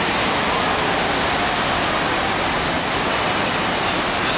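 Steady rushing noise of busy road traffic, even and unbroken, with no single vehicle standing out.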